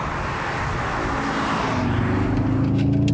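Audi RS Q3 Sportback's 2.5-litre turbocharged five-cylinder engine under way over tyre and road noise. It pulls harder from about two seconds in, its pitch rising. A few sharp clicks come near the end.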